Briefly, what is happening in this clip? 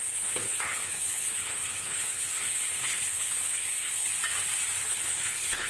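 Chicken breast pieces sizzling steadily in hot oil in a metal wok, with a metal spatula scraping and clicking against the pan now and then as they are stirred.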